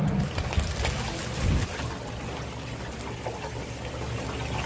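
Chicken deep-frying in hot oil, a steady sizzle, with a dull low thump a little under two seconds in.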